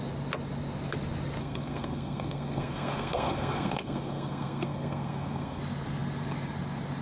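A few sharp plastic clicks and taps as hands handle the front grille around the installed LED grille lights, the loudest just under half a second in and a double click about three and a half seconds in, over a steady low hum.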